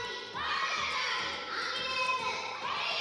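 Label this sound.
children shouting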